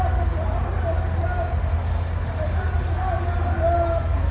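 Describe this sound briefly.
Steady low rumble of idling truck diesel engines, with people talking in the background.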